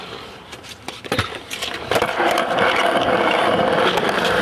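Stunt scooter wheels rolling on a concrete skatepark surface. A few sharp clacks come in the first two seconds, the loudest about two seconds in, then a loud, steady rolling rumble.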